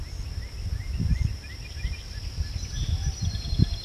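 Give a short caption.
Several wild songbirds chirping and trilling in short bursts over a steady high-pitched insect drone, with irregular low rumbles of wind on the microphone.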